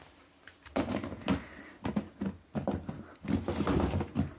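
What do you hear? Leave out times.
Kitchen handling noises: a few faint clicks.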